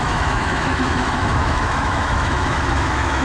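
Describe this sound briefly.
Honda FL350 Odyssey buggy's single-cylinder engine under way, heard from the driver's seat.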